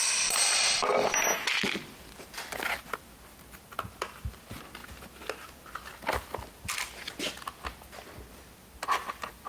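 Copper rivets and washers being pushed together by hand through a leather sheath. A dense burst of clicking and scraping lasts about two seconds, then small scattered clicks of metal on leather follow.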